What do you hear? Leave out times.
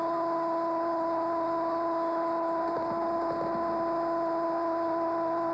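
Spanish-language football commentator's goal cry.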